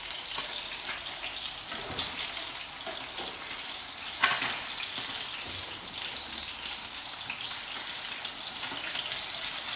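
Sea bream fillets sizzling steadily as they pan-fry in oil in a non-stick pan, the skin still stuck to the bottom before the flip. A sharp knock of a utensil against the pan about four seconds in, and a lighter one a couple of seconds earlier.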